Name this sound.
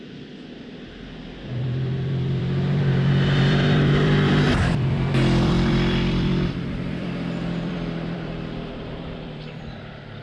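vehicle engine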